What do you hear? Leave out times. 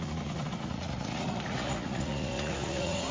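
Small vintage moped or motorcycle engine running.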